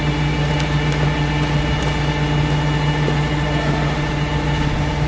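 Rollback tow truck's engine running, a steady, unchanging drone with a constant hum.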